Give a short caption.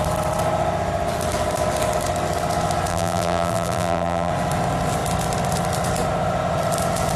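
Arc welding on a truck bed's steel floor plate.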